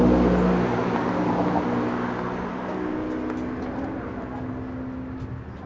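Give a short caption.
A road vehicle passing by on the highway.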